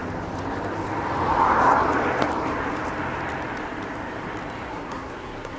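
A car drives past on the street, its tyre noise swelling to a peak about one and a half seconds in and then fading, over faint steady footsteps on the pavement.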